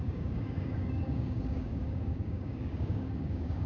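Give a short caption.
Double-stack intermodal freight train rolling past on the rails: a steady, loud rumble of wheels and cars with a constant low hum.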